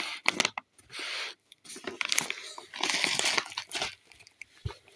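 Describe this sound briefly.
A cardboard shipping box and plastic-film sachets are being handled and pulled apart: irregular bursts of tearing, rustling and crinkling.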